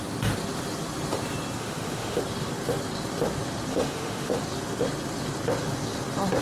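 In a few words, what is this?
frying fish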